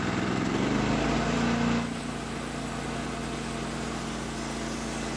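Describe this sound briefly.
Gas engine of a Woodland Mills HM130 Max band sawmill running at high throttle while the mill saws a log.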